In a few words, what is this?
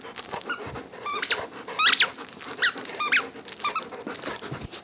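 squeaky toy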